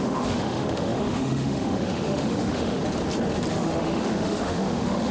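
Vintage wooden streetcar running along its track, heard from inside the car: a steady rumble of wheels on rail with light clicking.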